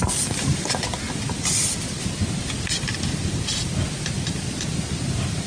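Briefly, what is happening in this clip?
Pages of a paper CD booklet being turned and handled.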